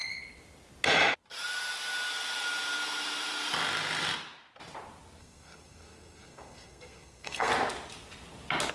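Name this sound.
drill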